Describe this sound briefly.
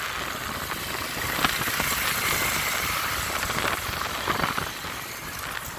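Motorbike running along a town street in traffic: steady engine and road noise from the ridden bike.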